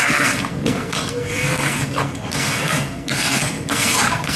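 Hands and a small scraper rubbing the protective sheet flat over a diamond painting canvas, chasing out trapped air. It sounds as an uneven run of dry swishing strokes with a few light clicks.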